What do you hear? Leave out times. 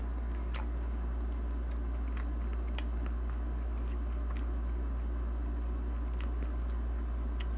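A person chewing and biting an ice cream bar: scattered faint clicks and mouth noises over a steady low hum.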